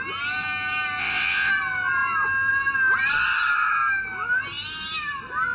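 Two cats caterwauling at each other in an aggressive standoff: a long drawn-out yowl, a louder one about three seconds in, then shorter yowls that drop in pitch.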